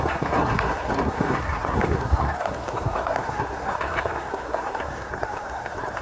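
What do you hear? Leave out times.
Wind buffeting the microphone with an irregular clatter of small clicks and rattles from an e-bike rolling over rough pavement.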